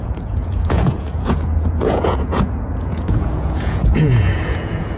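Utility knife scraping and cutting through old lap sealant and rubber roofing around an RV roof antenna base, in a few short strokes. About four seconds in comes a sharp knock, followed by a short falling creak as the material is pulled up.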